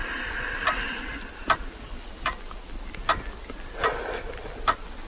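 A clock ticking slowly and evenly, a little under one tick a second.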